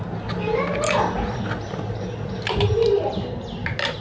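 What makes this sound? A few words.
popsicle mould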